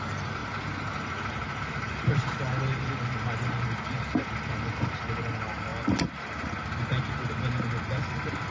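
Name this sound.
truck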